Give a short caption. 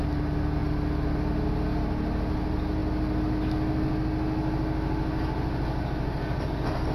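Diesel railcar on the non-electrified Iiyama Line, heard from inside the car.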